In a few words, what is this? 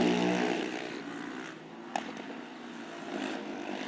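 quad bike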